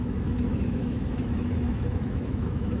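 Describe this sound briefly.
Freight cars of a long manifest train rolling past close by: a steady heavy rumble of steel wheels on rail with a low hum and scattered clicks.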